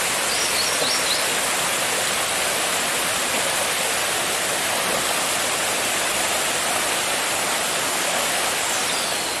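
Steady rushing of a river running past the camp, fading out near the end.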